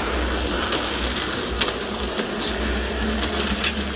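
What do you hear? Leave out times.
00 gauge model train running on the layout: a steady whirr with frequent small clicks as the wheels run over rail joints and points.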